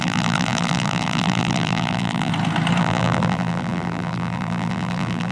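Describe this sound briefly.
Fowler Challenger 22 crawler tractor's engine running steadily while it tows a disc harrow over stubble.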